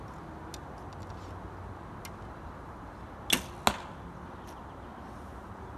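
A compound bow shot: a sharp snap as the string is released, then a second sharp crack about a third of a second later as the arrow strikes the target. A few faint clicks come before it.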